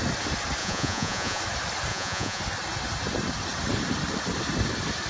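Freshly rebuilt Ford 390 V8 of a 1967 Galaxie 500 idling steadily with a low, even rumble.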